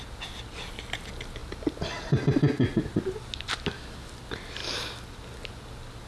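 Handling noise from hugging a small fluffy dog close to the microphone: fur and clothing rustle, with a quick run of loud low thumps about one and a half to two and a half seconds in and a few sharp clicks after. Faint panting from the dog at first.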